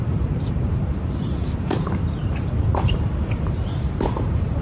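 Tennis rally on a hard court: a string of sharp pops from the ball being struck by racket strings and bouncing, the three loudest about a second apart, over a steady low background hum.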